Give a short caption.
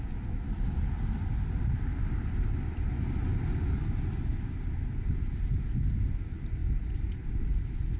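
Wind buffeting the microphone: a loud low rumble that swells and eases in gusts.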